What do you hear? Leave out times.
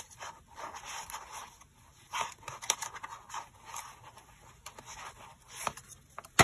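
A clear plastic sleeve and the paper labels inside it rustling and crinkling as they are handled, in short scattered rustles.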